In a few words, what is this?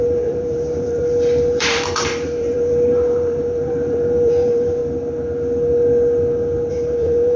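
hum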